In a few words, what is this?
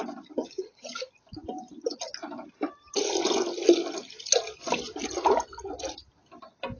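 pouring water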